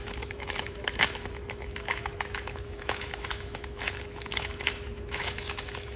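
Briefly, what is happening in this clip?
Crinkling and crackling of a gold metallic plastic snack sachet being handled and pulled open at its sealed edge, in dense irregular rustles throughout.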